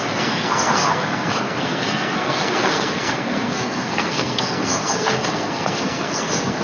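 Outdoor ambience: steady background noise with brief high bird chirps about three times and a few faint clicks.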